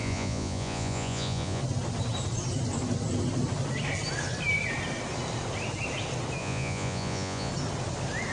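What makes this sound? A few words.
songbird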